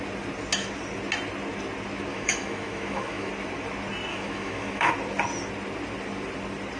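Metal spoon clinking against a ceramic bowl while stirring oats, milk and curd: about six separate clinks, the loudest a little past four and a half seconds in, over a steady low background hum.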